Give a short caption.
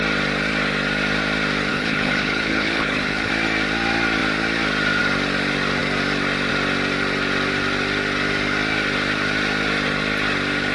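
Small two-stroke chainsaw engine of an all-wheel-drive motorcycle running steadily under load.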